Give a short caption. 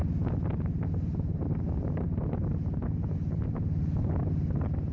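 Motorboat running at speed: a steady low drone with the rush of water spraying off the hull, heavily buffeted by wind on the microphone.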